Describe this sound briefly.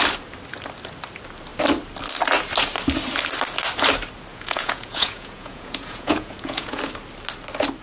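Hands squishing and stretching a thick, glossy slime with giant foam balls in it, making irregular crunchy clicks and bubble pops.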